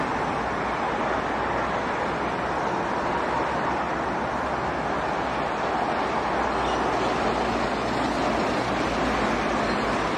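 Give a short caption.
Steady, dense highway traffic noise from trucks and cars passing at speed on a multi-lane toll road.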